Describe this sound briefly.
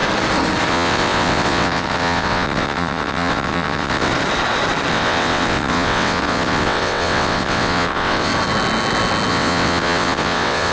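Electric motor and propeller of a Bixler 2 RC foam plane whining steadily, heard from the onboard camera, with wind rushing over the microphone.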